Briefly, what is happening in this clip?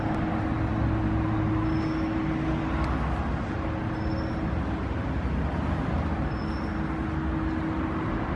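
Stainless steel twin-shaft industrial shredder and bone breaker running without load.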